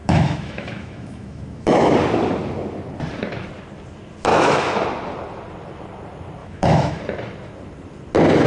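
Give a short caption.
Roman candle firing stars one at a time.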